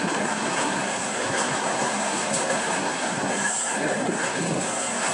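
Railway tank cars of a freight train rolling past close by: steady wheel-on-rail rumble with occasional clicks. Brief high-pitched wheel squeals come about four and five seconds in.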